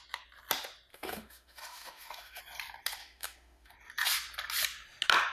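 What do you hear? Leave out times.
Cardboard packaging being handled and pried open by hand.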